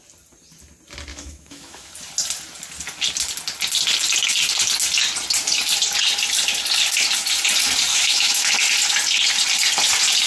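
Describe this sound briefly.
Besan-battered small fish pakoras deep-frying in hot oil in a kadhai.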